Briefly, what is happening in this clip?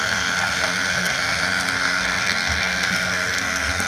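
A small motor running steadily with no change in speed.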